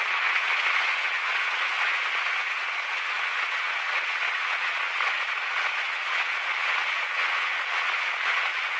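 A steady, even hiss of noise with no distinct events or pitch.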